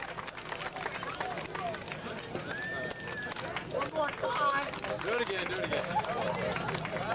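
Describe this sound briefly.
Outdoor crowd chatter: many voices talking and calling out over one another, with a dense patter of small clicks underneath.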